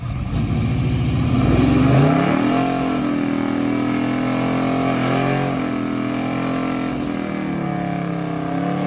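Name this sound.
car engine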